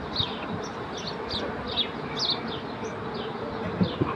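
Honeybees buzzing steadily from an opened hive as a frame is lifted out for inspection.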